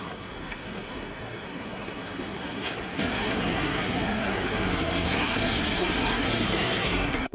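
Street traffic noise: the engine and tyre sound of a vehicle growing louder, then cutting off abruptly near the end.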